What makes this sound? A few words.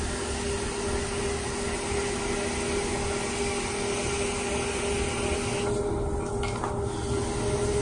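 pottery wheel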